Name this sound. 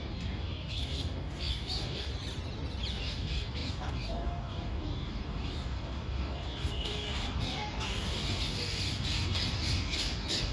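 birds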